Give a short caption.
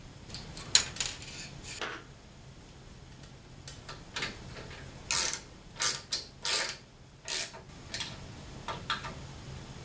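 T-handle hex driver turning a screw into the aluminium frame plate, heard as metal clicking and rattling. A few scattered clicks come first.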